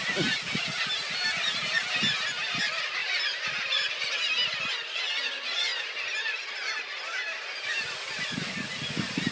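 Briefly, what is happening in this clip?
A black-legged kittiwake colony calling: many birds at once in a dense, unbroken chorus of overlapping calls.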